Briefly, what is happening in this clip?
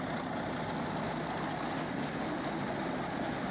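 Two coupled Class 37 diesel locomotives with English Electric V12 engines running past at close range, a steady loud engine sound throughout.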